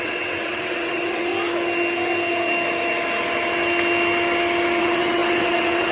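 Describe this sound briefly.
Electric hand mixer on its stand bowl running steadily at one constant pitch, beating the Milo ice-cream mixture.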